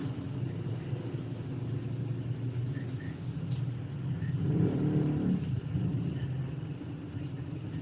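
Low rumble of a motor vehicle engine, swelling louder as it passes about five seconds in, over a steady background rumble.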